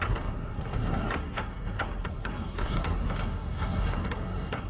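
Road noise from riding in a moving vehicle through city traffic: a steady low rumble with irregular rattles and knocks.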